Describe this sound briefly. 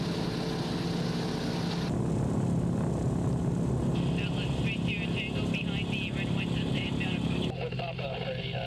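Douglas DC-3's radial piston engines running steadily, heard from inside the cabin as a low drone.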